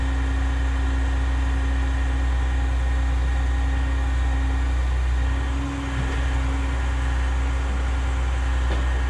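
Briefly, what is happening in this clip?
Truck diesel engine running steadily, a constant low drone, as it powers a truck-mounted grapple crane lifting rail.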